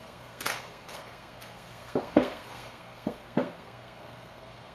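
Several sharp slaps of hands striking each other, about seven in the first four seconds, the loudest about two and a half seconds in, over a faint steady hum.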